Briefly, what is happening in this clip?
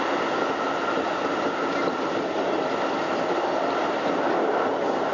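Keikyu 2100-series electric train running at speed, heard from inside the front car: a continuous rumble of wheels on rail with a steady high whine throughout.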